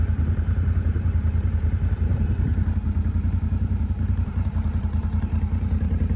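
ATV engine running steadily.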